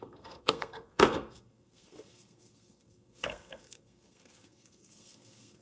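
Craft materials being handled on a wooden tabletop: four short knocks and clatters, the loudest about a second in, with faint handling noise between.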